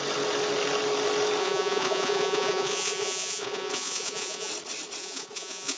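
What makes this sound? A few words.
drum sander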